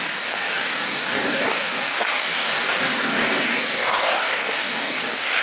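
A few faint footsteps on a dirt track over a steady hiss of outdoor background noise.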